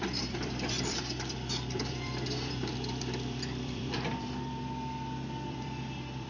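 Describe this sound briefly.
Sany SY140C-9 crawler excavator's diesel engine running steadily while the machine travels and swings, its steel tracks clanking and clicking much of the time.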